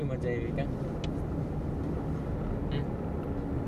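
Steady low rumble of road and engine noise heard inside a moving car's cabin, after a brief spoken word at the start, with a faint click about a second in.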